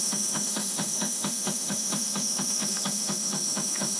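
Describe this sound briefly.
Wilesco D5 toy steam engine running, its single oscillating cylinder puffing in a fast, even rhythm over a steady hiss of escaping steam.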